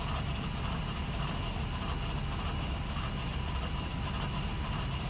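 Steady drone inside an Airbus A320 cockpit on final approach, airflow and engine noise, with the windshield wipers sweeping back and forth.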